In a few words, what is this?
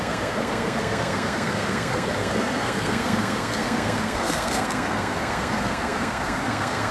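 stream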